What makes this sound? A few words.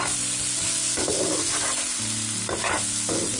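frying potatoes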